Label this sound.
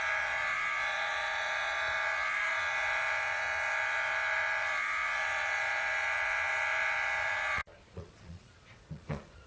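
hair clipper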